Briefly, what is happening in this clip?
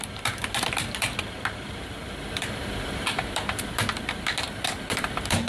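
Car engine idling steadily.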